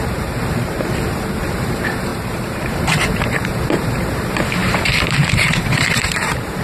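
A few separate sharp clicks, then about a second and a half of dense crinkling from about four and a half seconds in, from a chocolate bar in its wrapper being handled.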